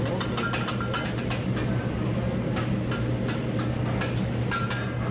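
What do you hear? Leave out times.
A hibachi chef's metal utensils striking, tapping and scraping on a steel teppanyaki griddle, in irregular sharp clinks, with food sizzling. A steady low hum runs underneath.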